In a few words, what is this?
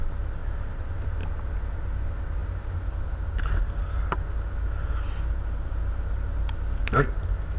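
tweezers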